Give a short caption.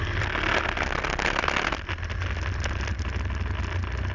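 Racing kart engine running hard through a lap, heard from an onboard camera.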